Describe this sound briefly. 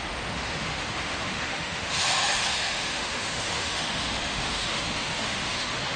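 Steady rushing and splashing of water pouring from many pipe outlets into crowded catfish tanks.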